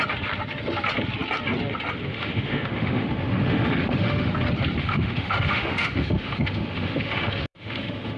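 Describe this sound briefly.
Ride noise of a small open passenger vehicle on a rough village road: steady running noise with continual rattles and knocks.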